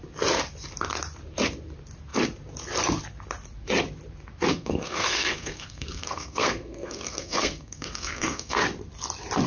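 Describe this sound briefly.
Glossy slime mixed with foam beads being squished, pressed and stretched by hand.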